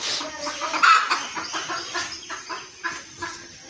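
Domestic chickens clucking in a run of short calls, the loudest about a second in.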